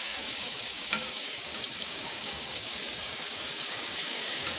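Marinated white mullet (boi fish) pieces frying in hot oil on a tawa, a steady high sizzle. A single light click comes about half a second in.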